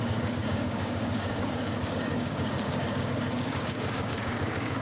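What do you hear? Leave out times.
HO scale model freight train running past close by, its wheels rumbling and clicking over the track. It grows steadily louder.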